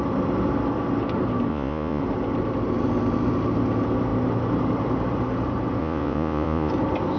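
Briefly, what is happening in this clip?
Volvo VNL semi truck's diesel engine running steadily as the truck drives slowly through traffic.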